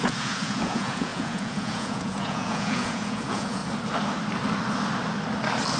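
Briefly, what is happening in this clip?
Ice hockey skating in a rink: skate blades scraping and carving on the ice over a steady low hum.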